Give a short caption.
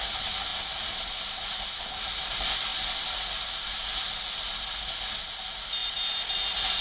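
Motorcycle ridden at highway speed: a steady engine note with wind rushing over the camera's microphone.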